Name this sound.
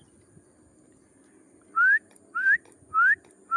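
whistling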